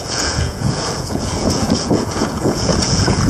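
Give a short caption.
Wind on the microphone and water moving against a kayak hull: an uneven rushing noise with irregular low thumps.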